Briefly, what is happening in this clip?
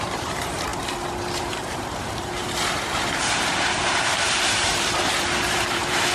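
Goats rooting through and tearing at a pile of cut leafy branches as they feed, a steady rustle of leaves.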